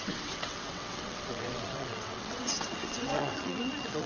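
Indistinct chatter of several people talking at a distance, with no clear words, over a low background hum. A faint steady high tone comes in about halfway through.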